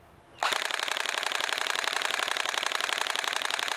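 Airsoft rifle firing full-auto in one long, loud burst of rapid, evenly spaced shots, starting a little under a second in.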